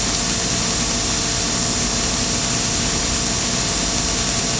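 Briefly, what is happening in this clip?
Steady hiss with a faint low hum from a blank stretch of videotape playing back.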